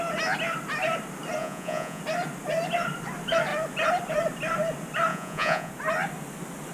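Rabbit hounds baying on a rabbit's trail in short, repeated calls, a few every second, that stop about six seconds in. The hounds are running a rabbit they have just jumped.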